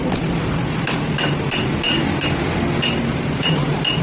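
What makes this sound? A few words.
hammer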